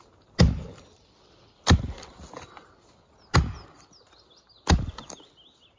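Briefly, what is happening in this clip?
Tuatahi axe chopping into a round of wood.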